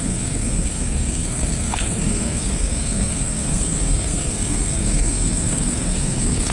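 Outdoor ambience: a steady hiss with a low rumble underneath and a constant high-pitched whine, broken only by two faint clicks, one about two seconds in and one near the end.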